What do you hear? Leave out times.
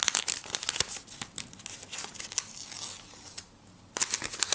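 A handmade paper surprise packet being handled and unfolded, its paper crinkling and rustling.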